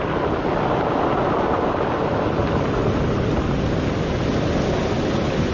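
Surf washing up a beach of rounded pebbles and drawing back, the backwash rolling the stones and rattling them against each other.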